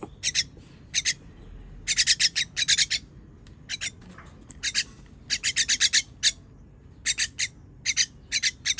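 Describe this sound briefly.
Common myna giving harsh, rasping calls in quick runs, begging with its beak wide open as it is hand-fed.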